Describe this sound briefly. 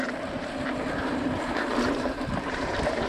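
Mountain bike descending a dirt trail, heard from a camera on the rider: wind rushing over the microphone, tyres rumbling and the bike rattling over bumps, with a couple of harder jolts.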